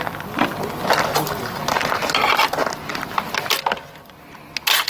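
Shells for a 20-gauge Balıklı Makarov S20 shotgun being handled and loaded into its magazine: a run of light clicks and rattles, then a short, louder clatter near the end.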